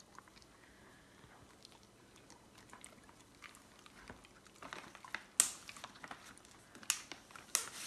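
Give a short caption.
A dog crunching and chewing a hard treat.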